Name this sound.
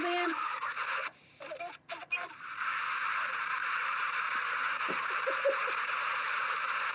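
line static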